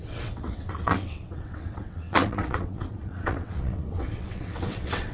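Scattered light clicks and knocks of an Oregon CS1400 electric chainsaw's plastic body being handled and shifted on a tool cart, the sharpest about two seconds in, over a low steady rumble.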